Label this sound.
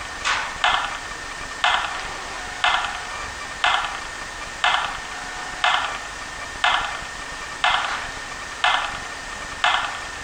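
clock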